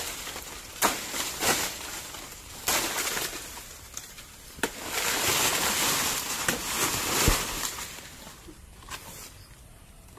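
Dry banana leaves and stalk rustling and crackling as a banana bunch is pulled down and cut from the plant, with a few sharp snaps or knocks along the way.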